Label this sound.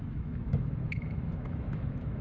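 basketball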